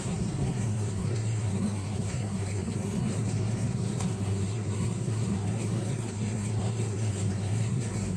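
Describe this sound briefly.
Milk bubbling at a hard boil in a stainless steel pan on a high flame while a spatula stirs and scrapes round the pan, with a few sharp knocks of the spatula against the pan, over a steady low hum. The milk is being reduced to khoa.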